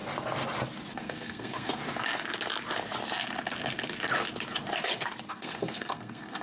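Small cardboard blind box taken from a display case and torn open by hand: scattered crinkling, scraping and tearing of thin card, with a few sharper snaps.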